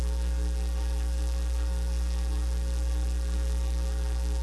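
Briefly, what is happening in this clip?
Steady low electrical mains hum with a faint hiss, and no other sound.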